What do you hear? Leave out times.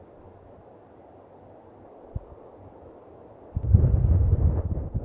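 Outdoor wind, with gusts rumbling against the microphone.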